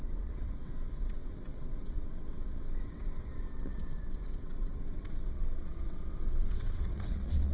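Car interior noise while driving: a steady low rumble of engine and tyres on the road, heard inside the cabin, with a few light clicks near the end.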